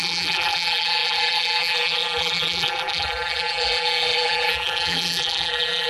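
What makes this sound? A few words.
power drill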